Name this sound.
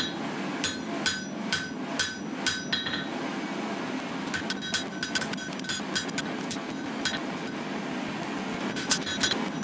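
hammer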